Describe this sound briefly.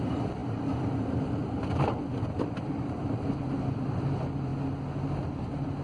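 Cab noise of a Ford Transit diesel van on the move: a steady engine hum with road noise, and a few light clicks now and then.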